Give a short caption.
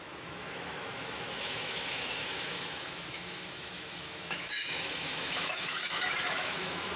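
Thin-sliced beef sizzling as it stir-fries in a very hot wok.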